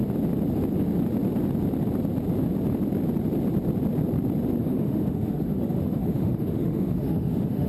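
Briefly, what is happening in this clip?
Bass boat running at speed.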